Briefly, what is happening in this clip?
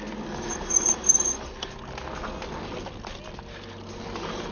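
Mountain bike rolling down a rough dirt trail.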